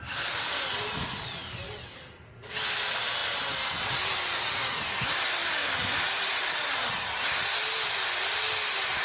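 Corded electric drill running at high speed, spinning a small hair-dryer motor armature held in its chuck while sandpaper cleans the commutator. It runs for about two seconds, slows almost to a stop, then starts again and runs on, its whine rising and falling in pitch.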